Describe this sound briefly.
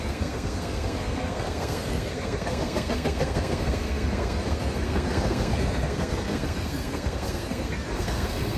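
Freight train of tank cars rolling past, steel wheels clacking over the rail joints in a steady rumble.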